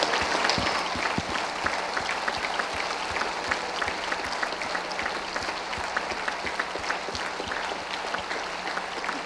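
Congregation clapping and applauding, loudest at first and slowly fading.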